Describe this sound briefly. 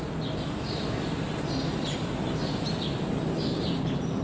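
Sparrows chirping.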